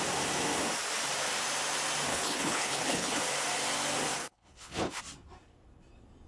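Corded jigsaw running steadily as it cuts through a wooden board, stopping abruptly about two-thirds of the way in. A couple of brief, light handling sounds follow as the cut wood strip is picked up.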